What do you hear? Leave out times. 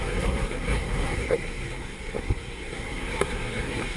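Gale-force wind rumbling on the microphone and breaking seas rushing past a sailboat's stern as she runs downwind.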